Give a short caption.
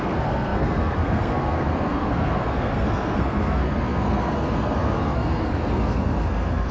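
City street ambience: a steady wash of road traffic noise.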